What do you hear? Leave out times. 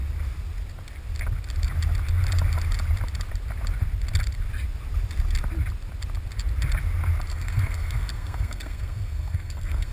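Wind buffeting a pole-held GoPro Hero while skiing downhill, a low rumble that swells and fades, with skis hissing through fresh snow on the turns.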